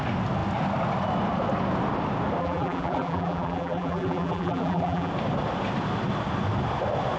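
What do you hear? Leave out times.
City traffic heard from a moving bicycle: steady road noise of passing cars with wind on the microphone.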